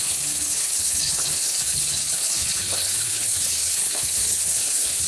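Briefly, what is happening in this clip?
Wet ground spice paste (shallot, garlic, turmeric and candlenut) hitting hot oil in a wok.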